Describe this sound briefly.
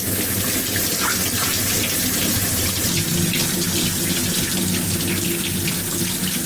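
Kitchen tap running onto hands rubbing a stainless steel soap bar over a stainless steel sink.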